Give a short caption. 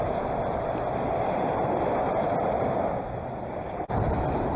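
Small waves breaking and washing up on a sandy beach: a steady rush of surf.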